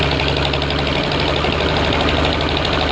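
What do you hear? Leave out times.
Percival Prentice's six-cylinder de Havilland Gipsy Queen piston engine idling with its propeller turning.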